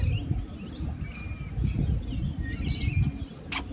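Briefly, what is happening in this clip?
Crinkling plastic as a small bag of cable ties is opened, with a few sharp clicks.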